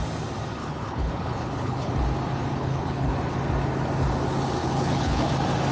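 Off-road 4x4 engine running under load, growing gradually louder, as it pulls a car that has sunk in water out on a tow line.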